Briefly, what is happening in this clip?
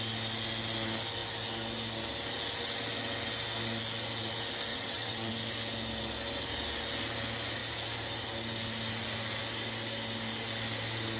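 Festool Rotex RO 150 eccentric (random-orbital) sander running steadily while sanding a clear acrylic block. It gives a continuous motor whine over a low hum, with a few middle tones that come and go as the pad is worked across the surface.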